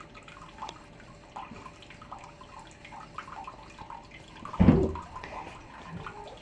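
Thin stream of water running from a bathroom tap into a ceramic washbasin, splashing irregularly as a cat paws at it. A loud, deep thump about four and a half seconds in.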